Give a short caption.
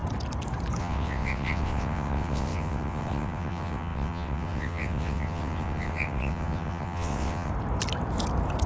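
Mute swan cygnets peeping.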